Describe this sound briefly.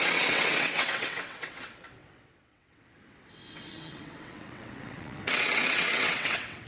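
Pneumatic impact wrench hammering on a fastener under the car, in three loud runs.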